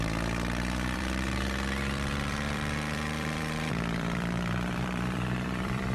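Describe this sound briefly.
Tractor engine running.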